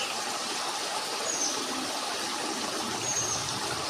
Soundscapes > Nature
Stream in Forest
Small Stream in a Forest
Liquid, Stream, Water